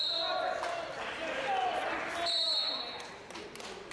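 Coaches and spectators shouting in a large gym, with short high squeaks of wrestling shoes on the mat. A few sharp thuds come near the end as the wrestlers hit the mat.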